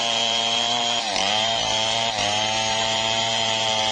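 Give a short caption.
Stihl two-stroke chainsaw cutting through a log under load.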